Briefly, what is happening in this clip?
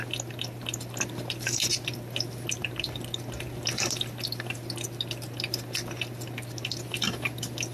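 A cat licking a lickable paste treat from a squeeze tube: a quick, irregular run of small wet mouth clicks and smacks.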